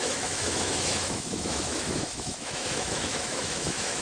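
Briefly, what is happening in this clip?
Wind buffeting the microphone of a camera moving fast down a ski slope, a loud rushing noise with low gusty rumbles, mixed with the hiss and scrape of sliding over snow.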